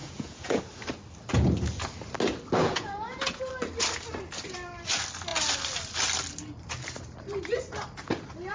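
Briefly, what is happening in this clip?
Children talking at a distance, their words unclear, with scattered rustles and clicks as someone walks over leaves and grass.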